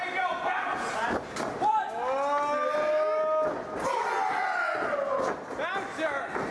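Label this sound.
wrestling ring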